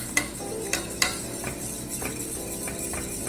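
Wire whisk stirring a thick béchamel sauce in a stainless steel pot, its wires clinking irregularly against the pot.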